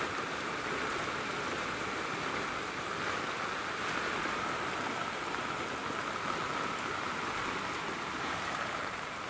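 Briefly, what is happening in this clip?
Steady rush of a muddy flash-flood torrent pouring across a road, mixed with heavy rain.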